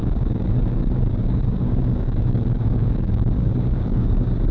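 Vertical indoor wind tunnel running: the loud, steady rush of the airflow with a low, even drone from the fans.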